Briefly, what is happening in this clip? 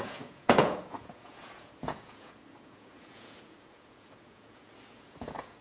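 Plastic scoop digging into whole wheat flour in a plastic container and knocking against its sides, with flour tipped into a mixing bowl.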